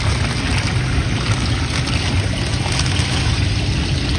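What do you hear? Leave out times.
A thin plastic bag rustling and crinkling in short bursts as live crickets are shaken out of it, over a steady low outdoor rumble.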